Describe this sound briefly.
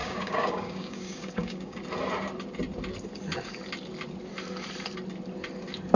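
Wooden spoon stirring noodle soup in a stainless steel pot, with soft sloshing and a few sharp knocks of the spoon against the pot.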